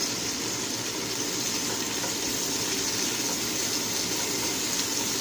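Moringa leaves and tomatoes sizzling steadily in oil in a frying pan as a spatula stirs them.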